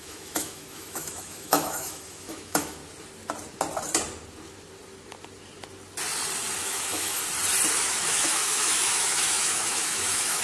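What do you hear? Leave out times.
Spatula knocking and scraping against a stainless steel kadai while stirring tomatoes and onions frying in oil.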